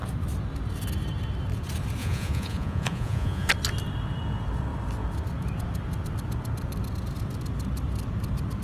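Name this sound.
outdoor ambience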